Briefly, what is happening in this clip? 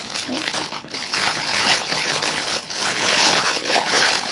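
Clear plastic wrapping crinkling and rustling irregularly as a helmet visor is handled and pulled out of it by hand.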